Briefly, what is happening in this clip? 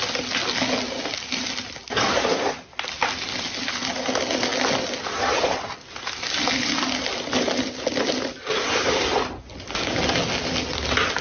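Chalk blocks coated in powdered pigment, crushed and crumbled between bare hands.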